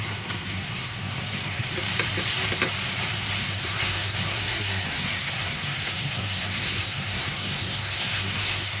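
Marinated chicken and cabbage sizzling in a large metal wok while being stirred and tossed with long chopsticks, over a steady low hum.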